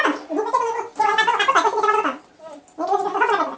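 A person's voice in three pitched, wavering phrases without clear words.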